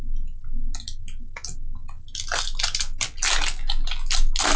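Foil wrapper of a Topps Merlin Chrome trading-card pack crinkling and tearing open in the hands. There are a few scattered crackles at first, then a dense run of crisp crackles that grows louder toward the end.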